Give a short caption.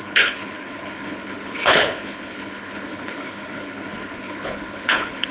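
Metal tongs and a knife clinking and tapping on a wooden cutting board while cooked meat is handled: scattered light clicks.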